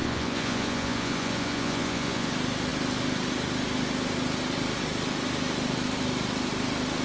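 Artificial rain from a film-set rain machine pouring onto wet pavement: a steady, even hiss, over the constant hum of an engine running.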